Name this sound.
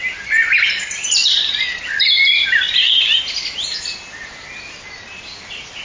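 bird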